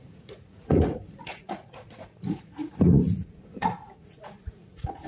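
A phawda (Indian digging hoe) chopping into hard-packed earth: two heavy blows about two seconds apart, one about half a second in and one about two and a half seconds in, with lighter knocks between them.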